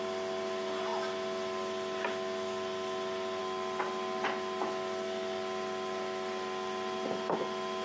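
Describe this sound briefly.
Steady electrical hum with several constant tones, with a few light clicks and taps of a steel ruler and marker pen against a wooden block.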